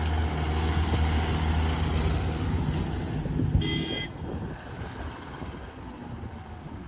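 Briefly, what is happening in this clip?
Mahindra 575 XP Plus tractor's four-cylinder diesel engine running, with a whistle fitted in its silencer giving a steady high whistle over the engine note.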